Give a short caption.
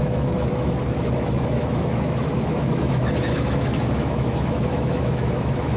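Interior noise of a Scania K320IA bus cruising on a highway.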